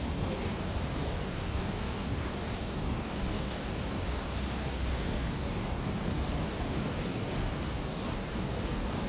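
Steady outdoor background hiss, with a high, thin, downward-sliding whistle repeated four times, about every two and a half seconds.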